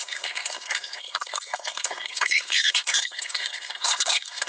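Scratchy rustling and light clicks of household items being handled and wiped while cleaning a shelf, with a louder clatter about four seconds in.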